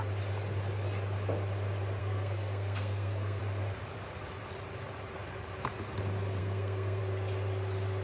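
A steady low hum that drops away for about two seconds midway, with faint high bird chirps a few times and a few small clicks.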